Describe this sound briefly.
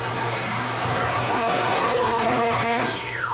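Electric motor and propeller of a small foam RC model jet running at steady throttle, a whine with a slight wavering in pitch.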